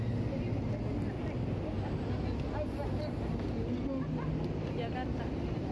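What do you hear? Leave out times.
Indistinct voices of people nearby over a steady, loud low rumble of outdoor city noise.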